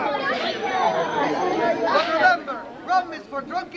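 Many voices talking and calling out over one another at once, with no single clear speaker. After about two and a half seconds the babble thins to a few separate short calls.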